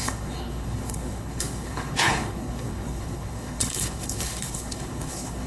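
Small handling sounds of sticker and paper on a desk: a few light paper rustles and faint clicks, with one sharp tap a little over one and a half seconds in, over a low steady hum.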